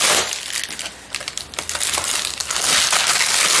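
A plastic padded mailer ripped open with a short, loud tear, then plastic packaging crinkling and rustling, growing louder near the end, as a plastic-wrapped item is pulled out.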